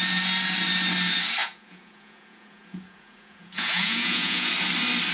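Cordless drill pre-drilling pilot holes with a small bit into a wooden panel: two runs of about two seconds each, the motor's whine rising as it spins up at the start of each.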